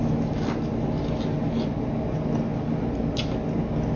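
Close-miked biting and chewing of buttered corn on the cob, with soft wet mouth clicks and one sharper click about three seconds in, over a steady low hum.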